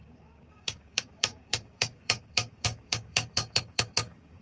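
A quick run of about fourteen metal-on-metal taps, about four a second, as a metal rod is knocked against a sewing machine hand wheel's stop-motion nut to drive it tight, then one longer, louder scraping clatter near the end.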